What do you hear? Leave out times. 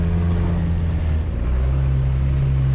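Peugeot 106 petrol car engine heard from inside the cabin while it drives a muddy off-road track. The revs climb and drop back several times.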